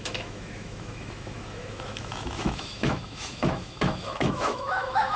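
Wooden knocks from a hand loom as the weaver beats the weft into place: about six sharp knocks in quick succession in the second half. A rooster starts crowing near the end.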